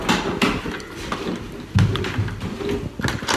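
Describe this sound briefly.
Scattered light knocks and clicks of people moving about a room.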